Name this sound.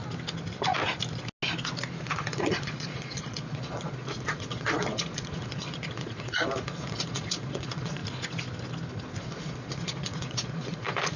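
dog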